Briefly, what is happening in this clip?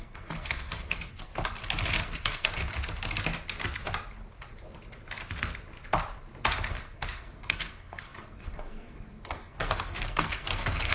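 Typing on a computer keyboard: rapid, irregular key clicks.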